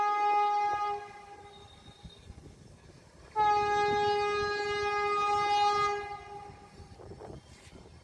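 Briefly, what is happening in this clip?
Vande Bharat Express horn sounding from the approaching train.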